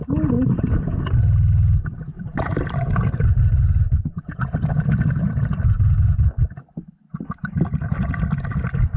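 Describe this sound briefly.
Underwater noise on the lake bottom: heavy, uneven low rumbling and knocking, with scrapes and clicks as the diver moves over the sand.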